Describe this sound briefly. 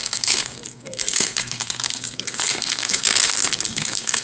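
Silver foil wrapper of a baseball card pack being torn open and crinkled by hand: a run of sharp crackles.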